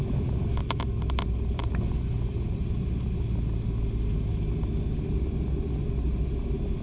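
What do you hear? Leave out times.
Cabin noise of a twin-turboprop airliner: steady engine and propeller drone on final approach.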